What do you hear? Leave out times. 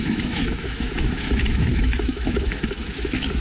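YT Capra mountain bike being ridden down a dirt trail: a steady rumble of tyres and wind noise, broken by a scatter of sharp clatters and knocks as it hits rough ground.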